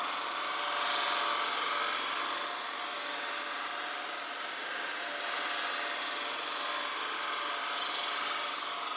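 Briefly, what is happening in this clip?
Wood lathe running while a heavy Simon Hope super scraper cuts the face of a spinning wooden blank.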